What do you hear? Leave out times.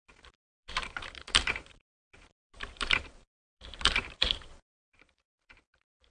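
Typing on a custom 60% mechanical keyboard with brass plate and Durock Dolphin silent linear switches lubed with Krytox 205g0: soft, damped keystrokes in quick runs.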